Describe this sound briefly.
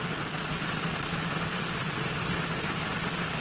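Cessna 172N's four-cylinder Lycoming engine and propeller running steadily in flight, a constant low drone under heavy wind rush over a camera mounted outside the aircraft.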